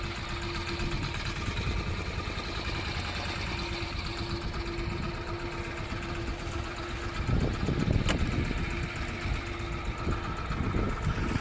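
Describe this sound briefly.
A fishing boat's engine idling steadily.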